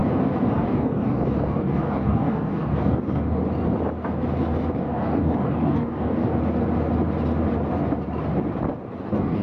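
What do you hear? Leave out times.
Diesel engine of the Botchan Ressha's replica steam-style locomotive running steadily just ahead, with the wheels rumbling over the tram rails.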